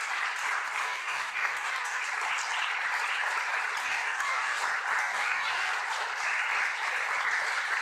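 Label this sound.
audience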